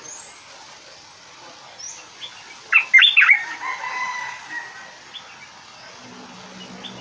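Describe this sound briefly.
Stripe-throated bulbul singing.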